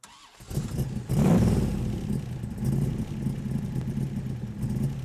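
Motor vehicle engine revving up, loudest about a second in, then running on with a low, pulsing rumble.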